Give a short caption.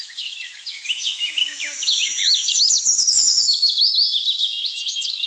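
Small birds chirping and twittering in a dense chorus of quick, overlapping rising and falling calls.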